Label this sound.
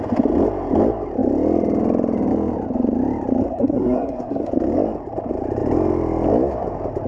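dirt bike engine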